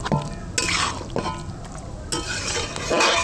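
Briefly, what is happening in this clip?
A flat metal spatula stirring and folding boiled pasta through a thick white sauce in a metal kadai.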